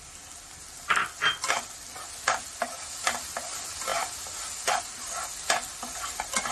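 Thick masala paste sizzling softly in oil in a nonstick kadhai. From about a second in, a perforated steel spatula stirs it and scrapes the pan in repeated short strokes, one or two a second.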